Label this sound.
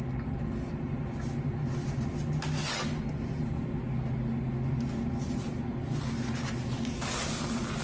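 handling noise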